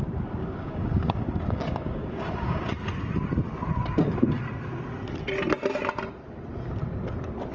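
Freestyle scooter wheels rolling over pavement, with sharp clacks as the deck and wheels hit the ground, once about two and a half seconds in and several times about five and a half seconds in.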